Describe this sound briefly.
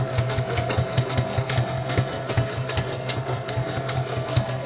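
Brother electric sewing machine running steadily at speed, the needle stitching in a fast, even rattle over a steady motor hum.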